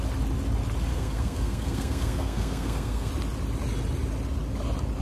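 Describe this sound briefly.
Steady low rumble of a boat's engine with a faint held hum, mixed with wind buffeting the microphone.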